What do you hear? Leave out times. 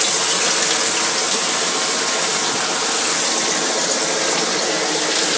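Homemade refrigeration chiller running: its belt-driven compressor gives a steady hum with a thin high-pitched whine, and there are a couple of faint clicks.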